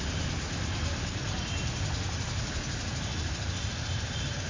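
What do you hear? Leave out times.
Steady low outdoor background rumble, with a few brief high chirps on top.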